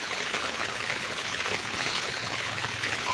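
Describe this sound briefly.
Steady rain falling: a constant hiss with scattered drop ticks.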